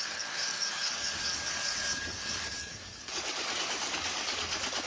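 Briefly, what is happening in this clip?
Kaman K-MAX helicopter with intermeshing twin rotors: a turbine whine with a steady high tone over the spinning rotors.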